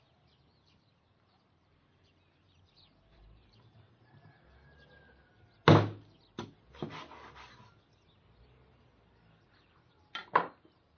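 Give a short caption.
A large kitchen knife chopping through raw meat onto a wooden cutting board: a handful of sharp chops with long pauses between them. Faint birdsong runs underneath.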